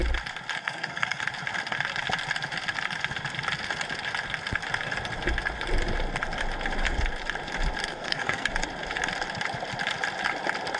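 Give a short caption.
Muffled underwater noise picked up by a camera lowered into the sea on a line: water moving around the housing.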